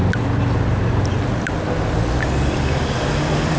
Victoria st
Rock sculpture at the bottom of Albert Park
Auckland, New Zealand, 1 October 2010